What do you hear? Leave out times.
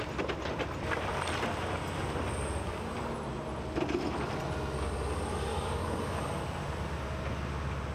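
Kobelco SK260-10 crawler excavator's diesel engine running steadily, with frequent metallic clanks and rattles from the machine working.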